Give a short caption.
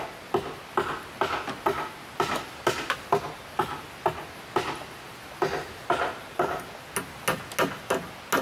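Hammering on bamboo framing.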